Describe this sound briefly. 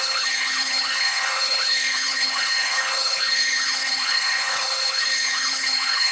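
CNC router spindle at 18,000 rpm with a small end mill conventional-milling a circular hole in aluminum plate at a 0.03 in depth of cut, under a compressed-air chip blast.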